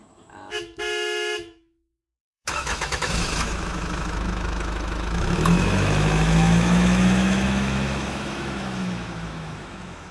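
A car horn toots once, briefly, about half a second in. After a short silence a car engine comes in loud, rises in pitch to a peak midway, then falls and fades away.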